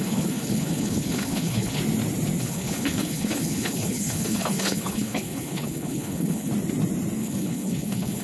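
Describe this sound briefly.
Miniature railway train running, heard from a riding car: a steady rumble of wheels on the track with occasional sharp clicks.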